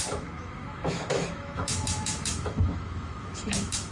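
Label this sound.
gas stove igniter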